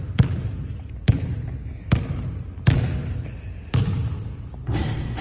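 Basketball bouncing on a hardwood gym floor, about seven sharp bounces at an uneven pace, each echoing in the hall.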